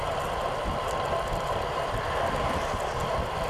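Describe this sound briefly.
Steady wind noise buffeting an action camera's microphone on a road bike riding at about 35 km/h, mixed with the tyre and road noise of riding on wet pavement.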